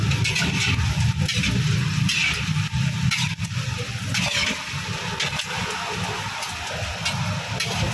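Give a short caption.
Tofu fritters deep-frying in a wok of oil, sizzling with many small crackles, over the steady low rumble of a high-pressure gas burner.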